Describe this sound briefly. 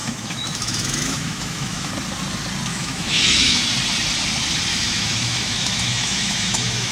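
Miniature railway train running along its track, heard from an open passenger carriage: a steady low drone from the locomotive with the rumble and hiss of wheels on the rails.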